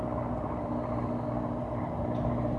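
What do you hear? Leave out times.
Motor cruisers' engines running as the boats travel along the river, a steady low engine drone.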